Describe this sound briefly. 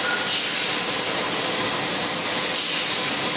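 Wafer biscuit production line machinery running with a loud, steady mechanical whir and hiss.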